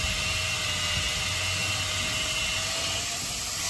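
Makita 18V cordless drill running steadily as it drills out a stripped bolt hole in an aluminium cylinder head to take a HeliCoil insert; the motor whine stops about three and a half seconds in.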